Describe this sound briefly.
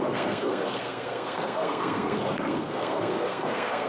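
Bowling alley din: a bowling ball rolling out and striking the pins, over the steady clatter and chatter of other lanes.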